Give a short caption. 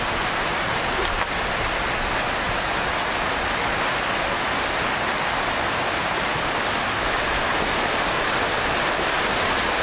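Steady, even rush of water noise, loud and unchanging throughout, like heavy rain or running water.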